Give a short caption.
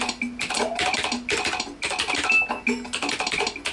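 Rapid typing on a computer keyboard.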